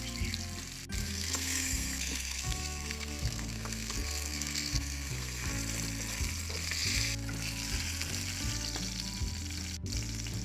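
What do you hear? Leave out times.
Flour-dredged salmon pieces shallow-frying in hot oil in a pan.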